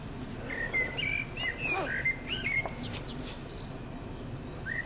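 Songbirds singing: a run of short whistled notes and chirps, some sliding up and down in pitch, for a couple of seconds, then another whistled phrase near the end.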